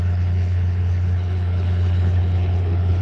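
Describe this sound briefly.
Fire engines idling at the scene: a loud, steady low engine drone.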